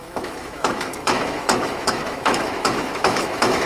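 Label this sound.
metal knocking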